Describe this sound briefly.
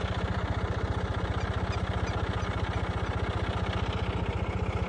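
John Deere tractor's diesel engine idling steadily.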